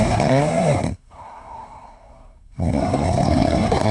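Sleeping tabby cat snoring loudly: one long snore ends about a second in, a quieter breath follows, and a second long snore begins a little under three seconds in.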